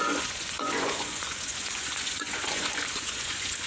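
Shredded vegetable strips sizzling in hot oil in a wok as they deep-fry. A metal spatula clanks against the wok and a perforated skimmer three times, the first clank ringing briefly.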